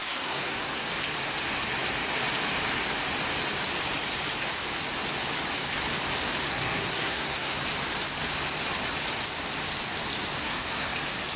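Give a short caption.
Rain falling steadily, an even, unbroken hiss of rain with no change in strength.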